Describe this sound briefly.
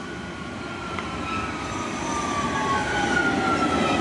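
Metrovalencia electric commuter train pulling into a station and braking.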